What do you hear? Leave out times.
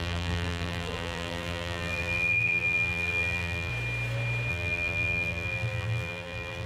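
Car engine running at low speed with a steady low exhaust drone, over the hiss of falling rain.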